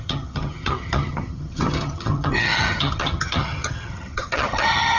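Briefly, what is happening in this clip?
Clicks, taps and scrapes of CPVC pipe fittings and hand tools being handled on top of a water heater.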